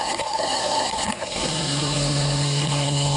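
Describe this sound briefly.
Model helicopter motor and main rotor running steadily at close range.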